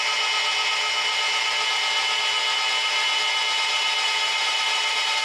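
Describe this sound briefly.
The balancing machine's drill head running steadily with a 3/4-inch bit, drilling a correction hole in a Ford 302 crankshaft to remove weight and bring its imbalance down toward tolerance. The drill motor whines steadily.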